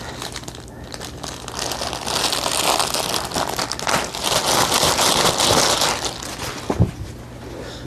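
Clear plastic packaging crinkling and rustling as it is opened and a rug is pulled out of it, starting about one and a half seconds in, with a sharp crackle near the middle.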